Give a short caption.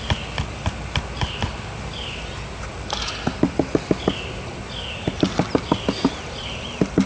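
Green plastic gold pan with fine black sand concentrate in it being tapped by hand.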